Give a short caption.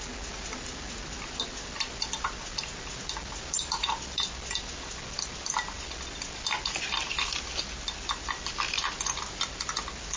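Liquid streaming from the orifice of an Elcometer viscosity flow cup into a glass beaker, making irregular small drips and splashing clicks over a steady hiss.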